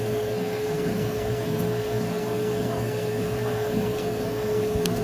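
A steady machine hum with a constant mid-pitched tone over a low rumble, and a couple of sharp clicks near the end.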